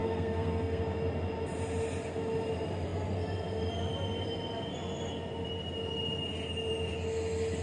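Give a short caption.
Indian Railways passenger train pulling slowly into the platform, its coaches rumbling past with a steady high squeal as it slows to a stop.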